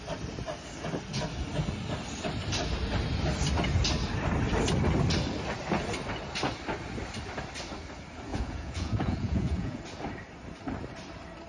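Steam locomotive rolling slowly past close by, its wheels rumbling with repeated clanks and clicks over the rail joints. It is loudest about four and a half seconds in as it goes by, then fades as it moves away.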